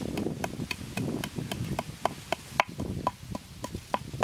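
Wooden pestle pounding salt, peppercorns, garlic and chili in a mortar, a steady run of about four knocks a second, each with a short ring.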